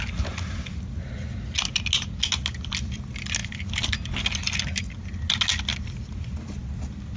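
A Beyblade top being handled, giving small sharp clicks: a quick cluster about one and a half seconds in and another shorter cluster near the end.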